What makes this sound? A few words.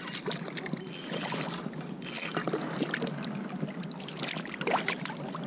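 fish splashing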